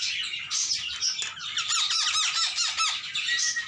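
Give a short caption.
Baby Indian ringneck parrot chicks giving rapid, repeated squawking begging calls for food, with a few short whistly notes. They keep begging although their crops are already full after hand-feeding.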